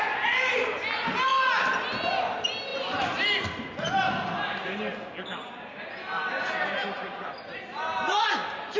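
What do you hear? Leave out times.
Dodgeball play in a large, echoing gym: rubber dodgeballs thrown, smacking and bouncing on the hardwood floor, with players shouting and calling out.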